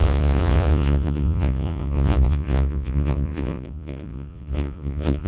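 Pit bike's small single-cylinder engine and wind noise heard from an onboard camera at speed. About two seconds in, the engine drops away and the sound turns into scattered knocks, rattles and scrapes for a few seconds, then the engine comes back loud near the end.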